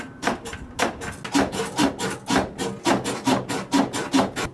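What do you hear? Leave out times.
Skoda RTO 706 bus's diesel engine being cranked over and over by its starter in long tries separated by short pauses. It makes a rhythmic chugging, with louder coughing stretches that push smoke from the exhaust, but it does not catch and run: a hard start on an old, neglected engine.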